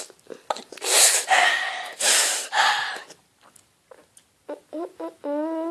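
A child makes a few short, breathy huffs. Near the end she starts humming one long, steady note.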